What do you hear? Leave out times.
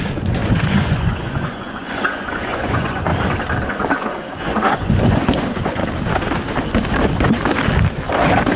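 Mountain bike riding down rough trail: wind rushing over the ride camera's microphone, with tyres rolling over rock and dirt and the bike knocking and rattling over bumps.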